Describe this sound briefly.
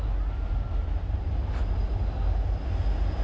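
A local freight train passing close by.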